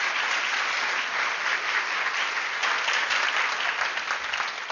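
Audience applauding, a dense patter of many hands clapping that fades a little near the end.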